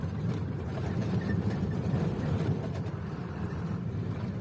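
A truck's engine running under way, heard from inside the cab as a steady low rumble mixed with road noise and frequent small rattles.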